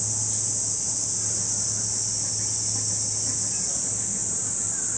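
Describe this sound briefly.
Cicadas calling in a steady, unbroken high-pitched chorus, with a low steady hum underneath.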